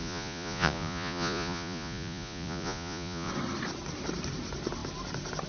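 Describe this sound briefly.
Colored pencil scratching faintly on paper as it shades in color.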